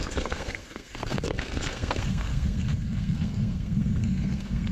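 Mountain bike descending a rough granite rock slab: the tyres rumble over the rock with frequent sharp clatters and knocks, and wind buffets the microphone, easing briefly about a second in.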